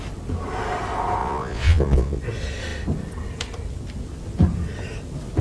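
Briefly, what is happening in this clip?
A man's loud breathy gasps and puffs as he stretches.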